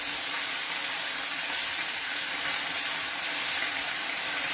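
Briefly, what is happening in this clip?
Thin pork slices sizzling steadily in hot oil in a frying pan, a constant high hiss. There are a few faint light knocks as the slices are handled and turned.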